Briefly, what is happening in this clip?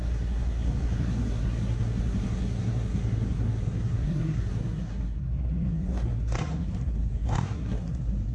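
Harley-Davidson Milwaukee-Eight 114 V-twin idling steadily through a freshly installed Jackpot 2-into-1 Road and Track exhaust, on its first run after the install and tune.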